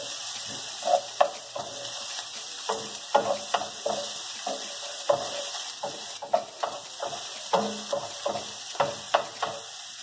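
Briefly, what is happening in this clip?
Chopped onion, garlic and green chili sizzling in hot oil in a frying pan. A wooden spoon stirs them, knocking and scraping against the pan over and over.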